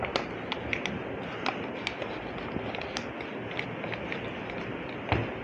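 A sheet of A4 paper being folded and creased by hand: scattered small crinkles and taps, with one louder tap about five seconds in, over a steady background hiss.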